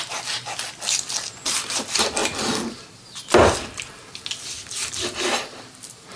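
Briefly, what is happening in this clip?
Cleaver cutting through raw turkey meat along the ribcage on a cutting board: a run of faint scraping, crackling strokes.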